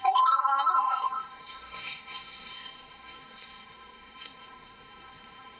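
A metal spatula clanks against a hot iron tawa and the metal rings for about a second. A short sizzle follows around two seconds in as the spatula spreads oil over the cooking batter, then a few light scrapes and taps.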